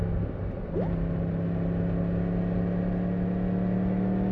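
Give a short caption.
Yamaha MT-10's crossplane inline-four on its stock exhaust, running under way on the road and recorded from a backpack.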